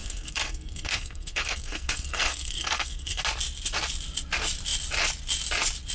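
Hand-twisted pepper grinder cracking black peppercorns: an irregular run of crunchy clicks, several a second, as the mill is turned.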